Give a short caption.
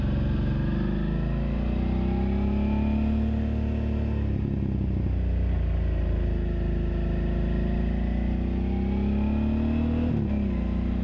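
Suzuki V-Strom DL650's V-twin engine pulling in low gears through a run of bends.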